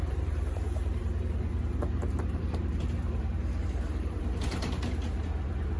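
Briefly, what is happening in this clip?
LiAZ-677MB bus engine running steadily.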